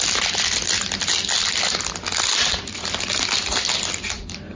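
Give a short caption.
Crinkly plastic being handled: a dense run of crackles and rustles.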